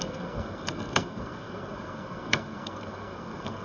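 Metal pizza wheel cutter being run through a cheese pizza in a metal pan, giving a few sharp clicks and knocks as the blade meets the pan. The two loudest come about one and two and a half seconds in, over a steady background hum.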